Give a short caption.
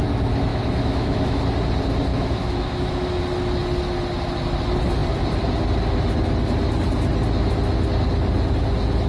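Volvo B11RT coach heard from inside the passenger cabin while travelling: the six-cylinder diesel engine and tyre and road noise make a steady low rumble. The engine note dips and rises a few times as the load changes.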